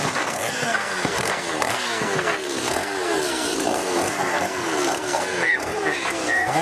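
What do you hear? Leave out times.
Chainsaw engine revved over and over, its pitch falling after each rev.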